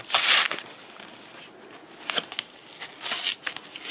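Plastic blister packaging of trading cards being handled, crinkling and rustling in several short bursts with a few light clicks.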